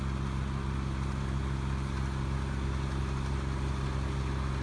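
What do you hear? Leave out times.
Small tracked rice combine harvester running steadily as it cuts and threshes standing rice: a constant engine hum with the even clatter of the cutting and threshing mechanism over it.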